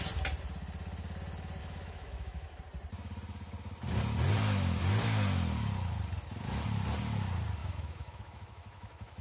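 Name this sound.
motorcycle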